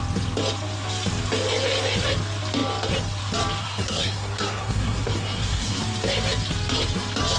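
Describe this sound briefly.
Stir-frying in a steel wok: a metal ladle scrapes and clinks against the wok again and again while chopped lemongrass, chili and garlic sizzle in the hot pan.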